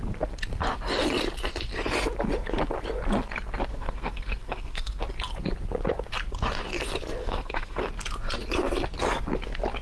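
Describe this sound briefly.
Giant prawns' shells cracking and crackling as they are pulled apart and peeled by gloved hands, mixed with close-up wet biting and chewing. Dense, irregular crackles and clicks throughout.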